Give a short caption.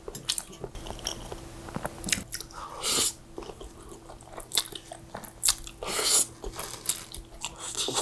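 A person eating saucy instant noodles close to a clip-on microphone: irregular wet slurps as forkfuls are sucked in, with chewing and mouth sounds between them.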